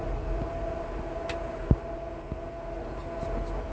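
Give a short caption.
Steady cockpit hum of a parked jet airliner with its engines shut down: air conditioning fed by the APU and the avionics fans running.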